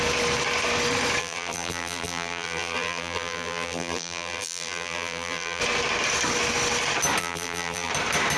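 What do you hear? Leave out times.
Power hammer striking a glowing 1-inch steel bar between its dies to draw it out.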